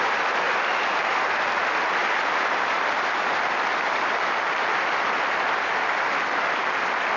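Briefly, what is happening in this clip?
Snooker cue striking the cue ball and balls clicking together in a few sharp knocks.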